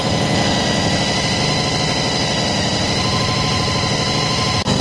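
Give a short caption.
Honda VFR400 NC24's V4 engine idling steadily while its carburettors are being balanced and the idle set.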